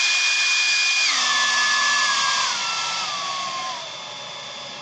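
Small homemade jet engine rig during cool-down: air rushing through it with a high whine that holds steady, then drops in pitch in several steps from about a second in and winds down, fading away near the end.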